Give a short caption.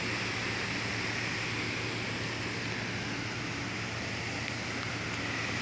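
Steady rushing noise of water jets from a ship's external fire-fighting monitors, over a low, even hum from the main engines driving the fire pumps.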